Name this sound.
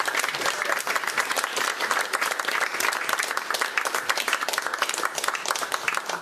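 applause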